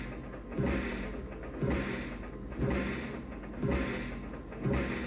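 Dragon Train poker machine playing its win-celebration sound while the win meter counts up: a repeating effect that pulses about once a second, each beat opening with a thump.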